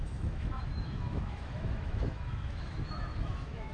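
Outdoor street-market ambience: a steady low rumble with faint voices of people in the background.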